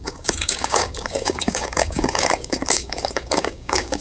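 Crunching of a freeze-dried Skittle being chewed, mixed with the crinkle of a foil candy pouch being handled: a quick, irregular string of sharp crackles, the sharpest near the end.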